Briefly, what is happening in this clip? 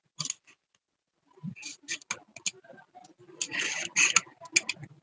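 Handling noise: a few soft clicks.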